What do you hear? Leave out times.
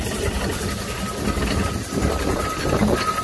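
6-inch scale Burrell compound steam traction engine running along a road, with a faint steady whine through the first part.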